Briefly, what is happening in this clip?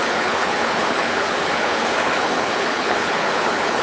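Steady interior noise of a Mercedes-Benz Citaro bus pulling away from a stop, an even hiss with no clear engine note.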